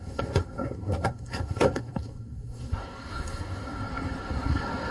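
Hands handling a stretch-fabric car bra and its fasteners: a few light clicks and one sharp snap about two seconds in. After about three seconds a steady outdoor rushing noise, like wind on the microphone, takes over and slowly grows.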